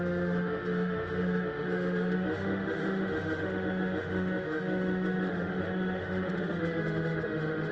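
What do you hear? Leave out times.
Quanum Venture quadcopter's electric motors and propellers whining steadily, heard from on board the craft, the pitch shifting a few times with motor speed.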